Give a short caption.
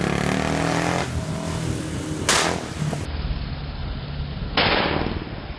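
Royal Enfield single-cylinder motorcycle accelerating, its engine note rising in pitch.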